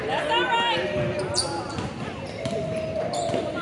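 A basketball bouncing on a hardwood gym floor, with players' voices and shouts mixed in.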